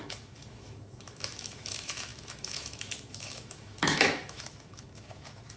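Foil booster-pack wrapper crinkling and crackling as it is cut open with scissors and the cards are pulled out, with a louder rustle about four seconds in.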